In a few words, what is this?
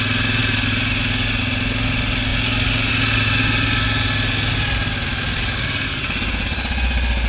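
ATV engine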